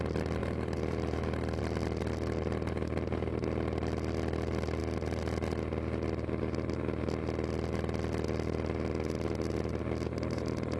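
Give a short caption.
Cessna 182RG's six-cylinder Lycoming engine and propeller droning steadily, heard from inside the cabin during the climb after takeoff.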